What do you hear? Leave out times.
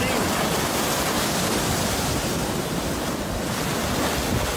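Small waves breaking and washing in the shallows, with wind rumbling on the microphone.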